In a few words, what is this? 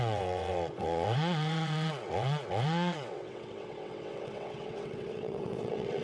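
chainsaw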